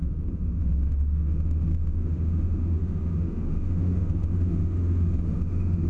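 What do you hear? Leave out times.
Mustang II light aircraft's piston engine and propeller droning steadily, heard from inside the cockpit through a touch-and-go ground roll and climb-out.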